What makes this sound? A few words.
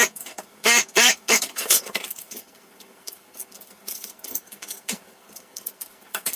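desoldering gun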